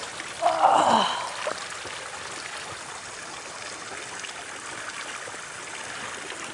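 Water running steadily from a drinking fountain, a continuous trickling stream, with a brief louder noise about half a second in.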